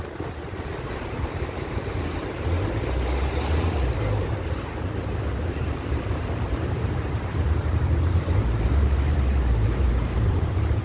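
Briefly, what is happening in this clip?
Wind buffeting the microphone over a Renault Clio's engine as the car is driven slowly out of the parking bay.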